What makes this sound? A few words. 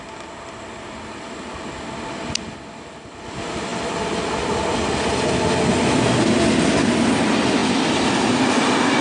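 freight train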